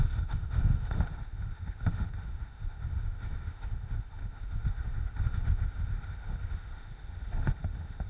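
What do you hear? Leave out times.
Mountain bike descending a rough dirt singletrack: heavy wind rumble on the handlebar camera's microphone, with the bike rattling and giving sharp knocks over bumps many times.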